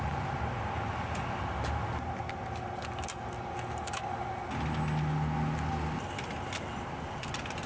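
Car engine idling steadily, with scattered sharp clicks and taps over it.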